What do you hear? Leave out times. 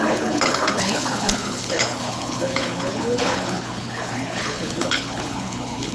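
Pork sizzling as it grills, with scattered sharp clicks over a steady low hum.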